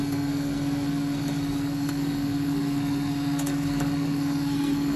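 1999 New Holland 675E backhoe loader's diesel engine idling steadily and loudly, heard from inside the cab, with a faint click about three and a half seconds in.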